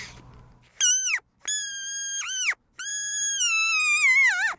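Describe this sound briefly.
Small plastic mouth-blown fox call giving high-pitched squeals. First comes a short run of quavering notes.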